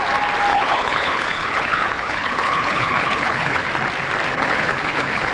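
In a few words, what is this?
applause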